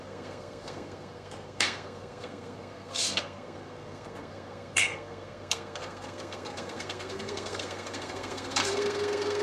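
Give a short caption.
35 mm cinema film projector: a few sharp clicks and clunks.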